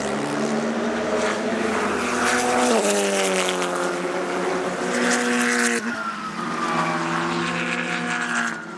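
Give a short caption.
Pneumatic impact wrenches fire in short bursts during a race-car tyre change, over a loud, steady low engine note.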